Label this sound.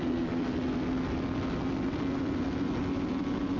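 motorcycle engine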